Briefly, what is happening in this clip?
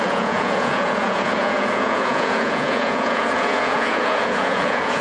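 A pack of WISSOTA street stock race cars running together on a dirt oval, their V8 engines making a steady, loud, blended sound.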